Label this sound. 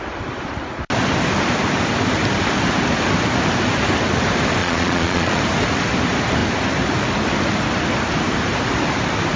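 river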